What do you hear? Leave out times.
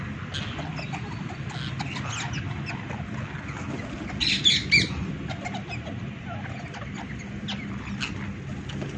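A flock of rose-ringed parakeets feeding on dried corn cobs: a steady scatter of small clicks and cracks from beaks working the kernels.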